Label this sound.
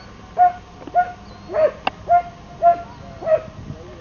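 dog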